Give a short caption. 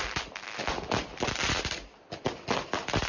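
Fireworks going off in rapid, irregular succession.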